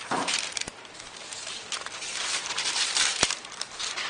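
Sheets of drawing paper and a thin translucent tracing-paper overlay rustling and crinkling as they are lifted and moved aside, with two light clicks along the way.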